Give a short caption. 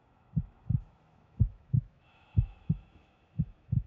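A heartbeat-like beat in a soundtrack.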